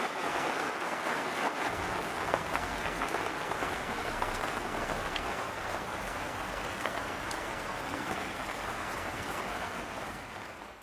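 Steady patter of rain, an even hiss with scattered small drop ticks, fading out near the end.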